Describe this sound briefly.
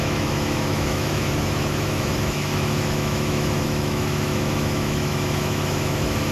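A boat's engine running steadily at cruising speed: a constant drone with a hiss of rushing noise over it.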